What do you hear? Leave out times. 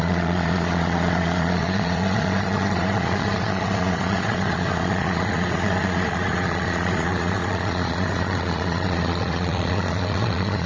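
Indo Farm tractor's diesel engine running steadily under load while it pulls a disc harrow through the soil.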